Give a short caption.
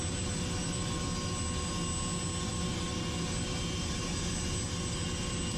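Helicopter turbine engine and rotor running: a loud, steady whine over rotor noise.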